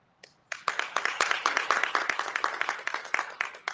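Audience applauding: a burst of many hands clapping that starts about a second in and stops just before the end.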